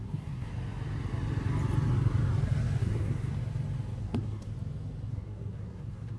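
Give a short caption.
A road vehicle passing by.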